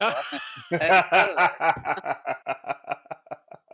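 Men laughing together, the laughter breaking into quick repeated chuckles that taper off near the end.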